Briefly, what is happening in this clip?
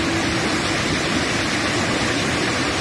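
A volcanic mudflow (lahar), a fast torrent of grey ash-laden water and debris, rushing through a village with a loud, unbroken rushing sound.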